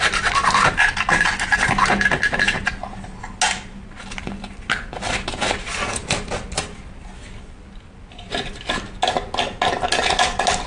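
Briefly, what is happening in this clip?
Utility knife blade scraping and digging out loose, crumbly plaster that moisture has loosened from the wall beside a window. It comes in bouts of scratchy rasping with short pauses and a few sharp taps.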